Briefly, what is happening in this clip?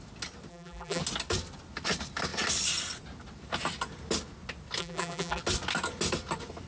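MEC 600 Jr. shotshell reloading press being cycled at working speed: a steady run of sharp metallic clicks, clacks and short rattles from the handle strokes and moving parts as 12-gauge hulls are reloaded.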